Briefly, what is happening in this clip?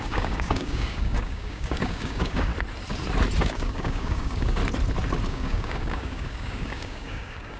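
Mountain bike riding down a steep, rough dirt trail: tyres rolling over dirt and rock, the bike rattling and knocking over the bumps, with wind rushing on the microphone.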